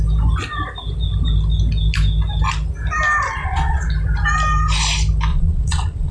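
Domestic animals calling in the background: a few pitched calls in the middle, with several sharp clicks and a steady low hum underneath.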